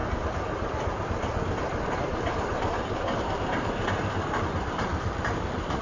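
Motorcycle engine running at low speed with a steady low pulsing, the bike rolling slowly down a stone-cobbled lane.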